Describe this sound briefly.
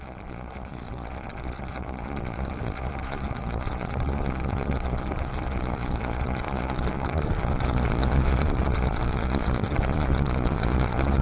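Motorcycle riding at highway speed.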